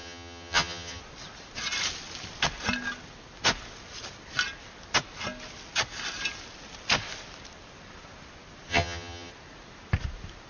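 Shovel chopping into soil while digging: sharp, irregular strikes about once a second, the loudest about seven seconds in, with short scrapes and rustles of earth between the first few.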